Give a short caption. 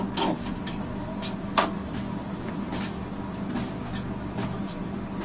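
Steady low hum under irregular light clicks and taps from handling a piping bag and cake turntable while whipped cream is piped onto a cake.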